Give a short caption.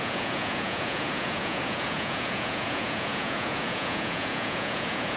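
Water spilling over the crest of a concrete dam and falling onto the rocks of the gorge below: a loud, steady rush of falling water.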